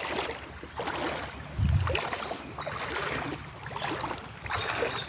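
Legs wading through shallow river water, a sloshing splash with each stride, about one a second.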